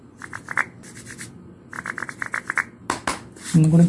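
Fingers rubbing and scratching over a wooden block in two short runs of quick scratches, then two sharp knocks near the end as the block is handled.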